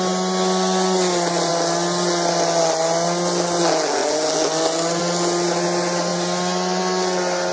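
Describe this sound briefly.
Einhell corded electric string trimmer switching on and running, its nylon line spinning through grass: a loud, steady motor whine whose pitch dips briefly now and then.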